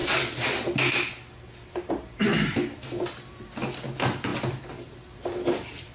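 Cardboard being cut: short scratchy strokes roughly every second, with a couple of sharp clicks about half a second in.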